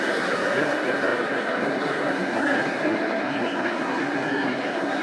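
Steady noisy din of a busy exhibition hall where radio-controlled scale model vehicles are running. Thin, high beeps come in about three and a half seconds in.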